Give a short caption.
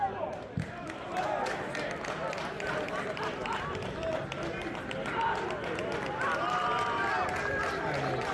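Several people's voices talking and calling over one another at a football ground.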